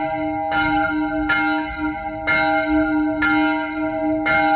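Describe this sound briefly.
Swinging church bells tuned to D♯4, G♯4 and F5 ringing together in a test ringing, heard close up inside the bell tower with the louvres shut.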